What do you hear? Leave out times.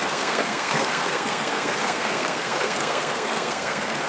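A flowing river running steadily.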